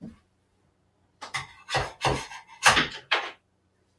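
A metal scraper scraping and clicking against a 3D printer's build plate as a small printed part is pried off. There is a brief scrape just after the start, then a run of sharp scrapes and clicks in the second half.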